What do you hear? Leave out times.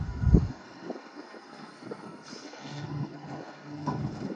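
Freightliner M2 rear-loader garbage truck running, its engine pitch rising and falling as it revs.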